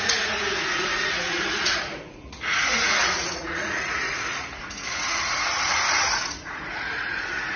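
Small electric motor and plastic wheels of a remote-control puppy-on-skateboard toy whirring as it drives over a hard stone floor, running in spurts that stop briefly a few times.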